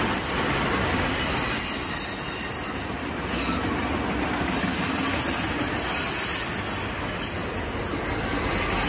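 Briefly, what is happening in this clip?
CSX autorack freight cars rolling past, with a loud, steady rumble of steel wheels on the rails.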